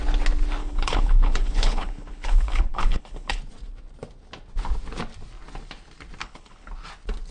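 Crinkling and rustling of a grow tent's silver reflective fabric lining as hands smooth and tuck it, with low bumps from handling. It is busiest in the first three seconds, with another flurry about five seconds in.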